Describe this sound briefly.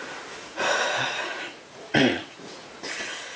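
A man breathing out heavily.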